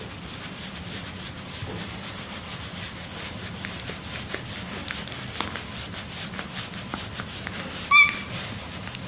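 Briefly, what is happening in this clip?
Tabby cat purring steadily while hands rub the fur on its face and cheeks.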